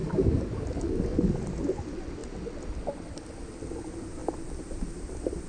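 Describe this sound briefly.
Muffled underwater noise picked up by a GoPro Hero 5 in its housing: a low, irregular rumble of water moving around the camera.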